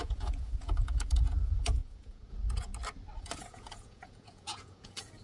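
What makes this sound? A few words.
taps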